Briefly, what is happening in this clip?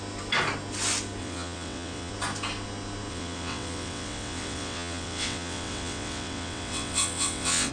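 Stick-welding arc tacking steel rods together: several clusters of short crackling bursts.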